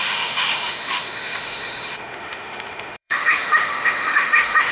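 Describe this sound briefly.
Night chorus of frogs.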